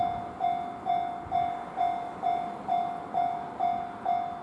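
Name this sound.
crossing bell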